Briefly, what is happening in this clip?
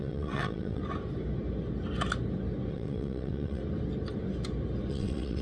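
Brass garden hose adapter being twisted onto the threads of a plastic pump-sprayer handle.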